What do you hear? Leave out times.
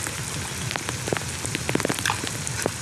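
Steady rain with many scattered drop impacts ticking on hard surfaces.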